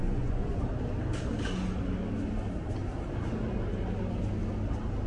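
Steady low rumble of public-space background noise with faint, indistinct voices and a few light clicks.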